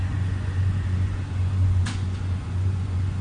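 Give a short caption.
Steady low mechanical hum.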